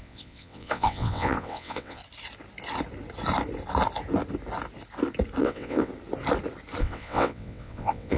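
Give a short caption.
Close-miked biting and chewing of chalk blocks coated in wet clay slurry: a dense run of crunches.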